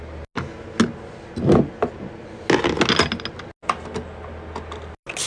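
Light clicks and knocks of plastic and glass as a mini fridge's plastic shelf is slotted in and glass bottles are set inside, over a low hum. The sound breaks off abruptly several times.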